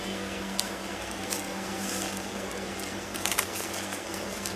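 A plastic package crinkling and rustling as hands squeeze and turn it, in a scatter of short crinkles over a steady low hum.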